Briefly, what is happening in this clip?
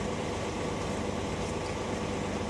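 Cat C15 diesel engine of a CAT 374 crawler excavator running steadily.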